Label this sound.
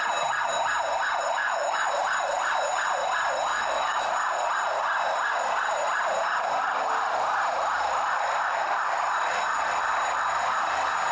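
siren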